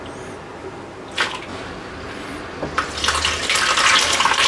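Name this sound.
pouring sauce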